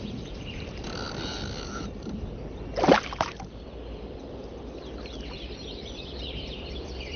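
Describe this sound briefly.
Spinning reel's drag ratcheting in several short bursts as a hooked bream pulls line, the drag set light for the fight.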